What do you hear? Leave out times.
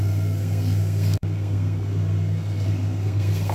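A steady low hum throughout, with a few faint taps and scrapes of a metal spoon as melted butter is spooned over the rolled pastry in a glass dish.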